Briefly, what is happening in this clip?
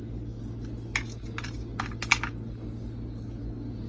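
Light, sparse clicks and taps of hard plastic toys handled by a Moluccan cockatoo's beak and feet, in two small clusters.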